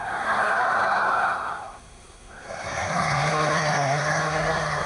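A man's deep inhale through the mouth, then after a short pause a long, slow exhale out through the left nostril with the right nostril held shut by his thumb: a round of alternate nostril breathing (nadi shodhana pranayama). A low steady hum runs under the exhale.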